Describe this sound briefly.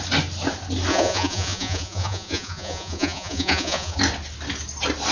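Wild boars making short, irregular grunts and snuffles as they root and move about.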